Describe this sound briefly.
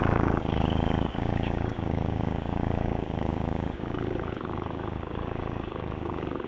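Domestic cats purring.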